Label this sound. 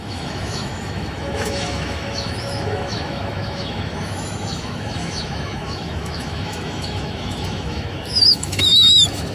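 pigeon squab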